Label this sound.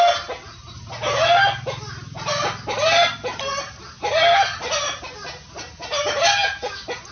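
animal call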